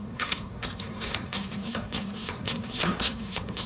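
A deck of zodiac oracle cards being shuffled by hand: a string of quick, irregular card snaps, several a second.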